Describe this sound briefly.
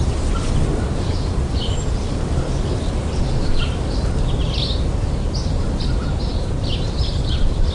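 Small songbird chirping.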